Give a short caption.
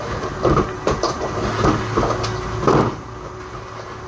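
Kitchenware clattering.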